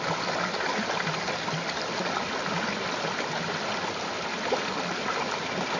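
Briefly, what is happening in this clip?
Small mountain stream running over rocks and a low cascade, a steady splashing rush of water.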